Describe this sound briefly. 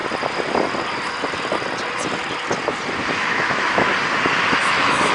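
Riding noise heard from a moving bicycle: a steady rush of wind and tyres on the pavement.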